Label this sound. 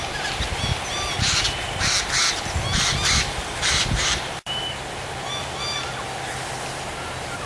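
jay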